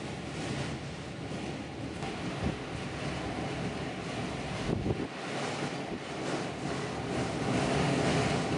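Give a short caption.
Strong gusty wind blowing across the microphone in a rushing noise.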